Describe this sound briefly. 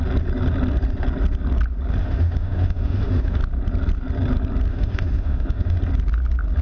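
Steady, loud wind rumble on the microphone of a camera carried on a moving cyclocross bike.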